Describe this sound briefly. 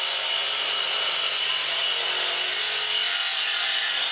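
Milwaukee cordless circular saw ripping a strip of wood, running steadily under load through one continuous cut.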